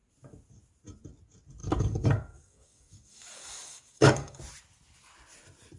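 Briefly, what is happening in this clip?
Rubbing and handling noise with several knocks of hard parts being moved.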